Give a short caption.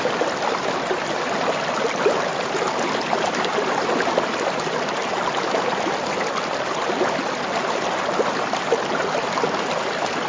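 Steady, even rushing noise of running water, unchanging throughout, with scattered faint ticks.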